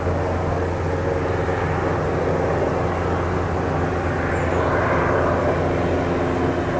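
A motor drones steadily in a low hum with several steady tones, the noise of it swelling about five seconds in.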